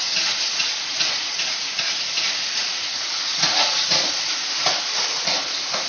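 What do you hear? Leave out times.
Oil sizzling steadily in a wok as spices and spring onion are stir-fried over a gas flame.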